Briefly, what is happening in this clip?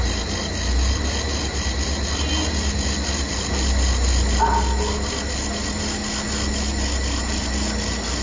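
Handheld fiber laser welder (IPG LightWELD XR) running a filler-wire weld around a stainless steel tube.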